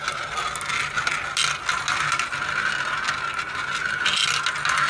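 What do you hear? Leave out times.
Glass marbles rolling around the plastic spiral and funnel bowls of a toy marble run.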